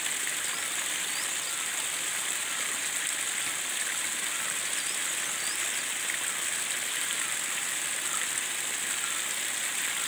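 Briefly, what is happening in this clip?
Spring water pouring from small wooden spouts and trickling over stones in a steady splashing hiss. Short chirps repeat in the background throughout.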